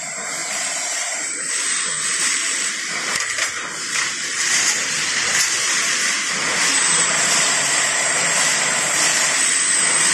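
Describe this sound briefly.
Everen EE-CSA-500 continuous spring assembly machine running as it assembles mattress coil springs.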